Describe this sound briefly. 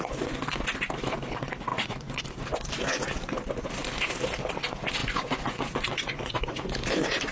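Close-miked wet eating sounds: chewing, lip smacking and sucking on braised pork trotter, as a rapid, irregular patter of small clicks. Soft tearing of the meat by gloved hands mixes in.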